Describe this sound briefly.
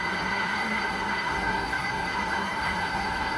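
Cordless Looftlighter X hot-air charcoal lighter blowing steadily into charcoal briquettes in its heating stage, an even rush of air with a high, constant whine from its fan.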